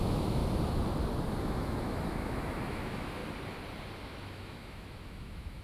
太麻里海岸, Taitung County - Sound of the waves
Sound of the waves, On the beach